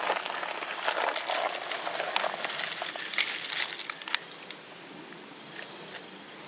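Dry leaves and grass crinkling and crackling as they are bunched by hand around a glowing char-cloth ember to make a tinder nest for lighting a fire. It is a run of crisp rustles and crackles for about four and a half seconds, then it goes quieter.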